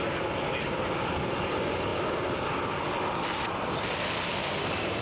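Boeing 737 MAX 8's CFM LEAP-1B jet engines running at taxi power as the airliner taxis and turns close by: a steady, loud rush with a faint high whine.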